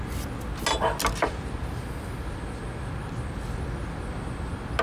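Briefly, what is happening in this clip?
An animal's short, sharp yelps.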